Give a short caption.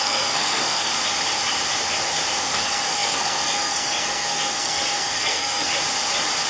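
Rotating konpeito pan machinery running steadily.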